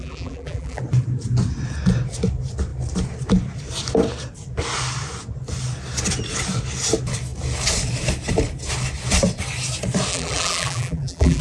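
A long thin wooden rolling pin rolls out a ball of dough on a floured wooden board. It makes soft rubbing sweeps back and forth, with a few knocks of wood on wood; the sharpest comes about four seconds in.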